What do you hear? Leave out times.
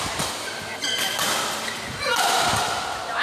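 Badminton rackets striking a shuttlecock during play in a hall.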